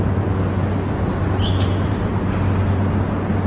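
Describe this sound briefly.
Steady low hum of background ambience, with short high chirps a handful of times and a few faint sharp taps.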